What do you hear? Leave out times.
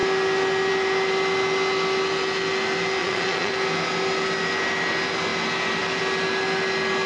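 A 9-amp Hoover SteamVac Widepath upright carpet cleaner running steadily as it is pushed over a rug. Its suction motor makes a constant whine with a steady tone.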